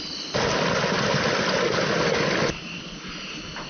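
A steady rushing noise, like flowing water, lasting about two seconds and cutting in and out abruptly.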